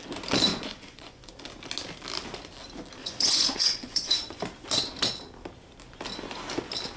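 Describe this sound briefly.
Veg-tan leather saddlebag being handled and unstrapped: leather rustling.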